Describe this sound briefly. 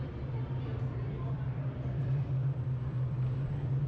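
Indistinct crowd chatter over a steady low hum while the ride car waits in the station.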